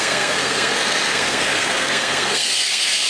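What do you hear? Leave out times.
A sawmill's large circular saw cuts through a log on the carriage.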